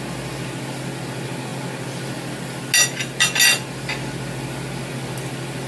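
Cutlery clinking against a plate: one sharp, ringing clink about three seconds in, then two or three lighter clinks within the next second, over a steady low hum.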